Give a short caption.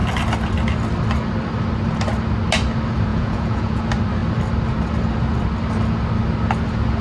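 Black plastic Kit-Cat Klock being handled as its back cover is fitted on: scattered plastic clicks and knocks.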